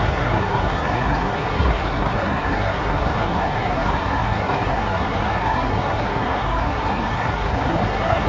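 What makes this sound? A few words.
truck engine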